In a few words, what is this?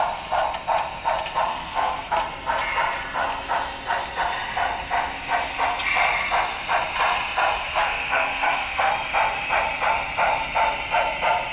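model train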